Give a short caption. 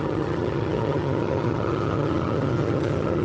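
Steady mechanical hum of refrigeration fans and compressors in a supermarket's walk-in cold room, holding several constant tones, with a few faint ticks of handling noise.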